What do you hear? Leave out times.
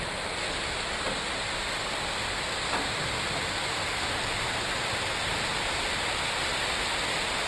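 Heavy rain falling steadily, an even hiss of downpour. A few sharp taps stand out.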